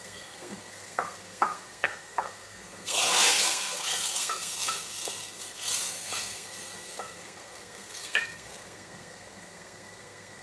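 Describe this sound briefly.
Wooden spoons stirring and scraping in aluminium cooking pots, with scattered knocks and clinks of the pots and a metal lid.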